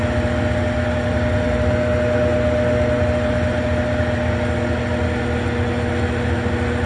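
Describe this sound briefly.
Steady electrical hum with an even hiss and a few held tones over it.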